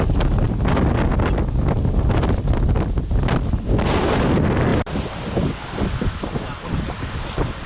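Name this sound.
wind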